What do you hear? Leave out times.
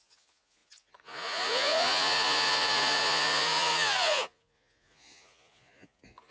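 Echo DCS-5000 56V battery chainsaw cutting dead black locust limbs in about eight bursts, each a motor and chain whine that rises in pitch as the trigger is squeezed, holds through the cut and falls away on release. Between cuts it is near silent, since the electric saw does not idle.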